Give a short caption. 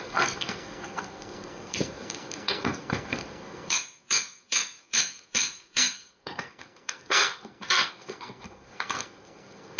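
Claw hammer striking a steel pry bar to drive it between a wooden pallet base board and its spacer block, each blow a sharp metallic clink. A few single blows give way to a stretch of lighter, irregular knocks.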